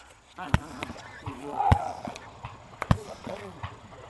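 A skein of wild geese calling as it flies over, mixed with a man laughing. Several sharp knocks punctuate it, the three loudest about a second, two seconds and three seconds in.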